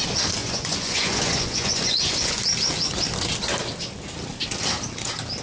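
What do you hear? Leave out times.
Small aviary finches chirping and twittering, with quick runs of short high notes repeated again and again.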